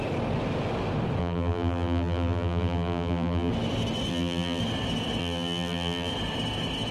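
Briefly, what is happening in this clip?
Experimental ambient soundtrack: a dense, loud noise drone with a thin whining tone that slowly rises in pitch and fades.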